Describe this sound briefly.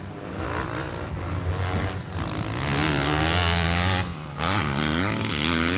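Motocross race bikes' engines revving up and down repeatedly as several bikes brake into and accelerate out of a dirt corner, one passing after another.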